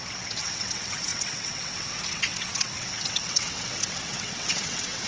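Batter pakoras deep-frying in hot ghee in an aluminium karahi: a steady sizzle with many small crackles and pops.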